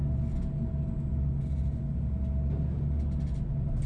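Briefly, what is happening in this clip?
Passenger ferry's engines droning steadily with a deep hum and a faint steady whine, over water rushing and splashing along the hull in the wake.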